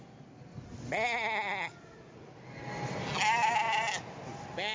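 Young sheep bleating three times, about every second and a half, each bleat a wavering call lasting under a second.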